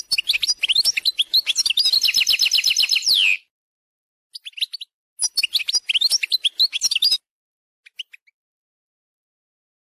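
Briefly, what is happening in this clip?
European goldfinch singing: a run of fast, high twittering phrases with quick trills, broken by short pauses.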